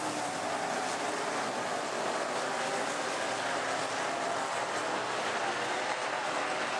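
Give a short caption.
A field of dirt-track race cars running laps together. Many engines overlap in a continuous loud sound, their pitches rising and falling as the cars go through the turns and down the straights.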